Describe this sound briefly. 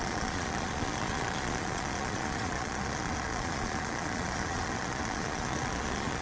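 Semi-truck diesel engine idling steadily, with a thin steady high tone running through it.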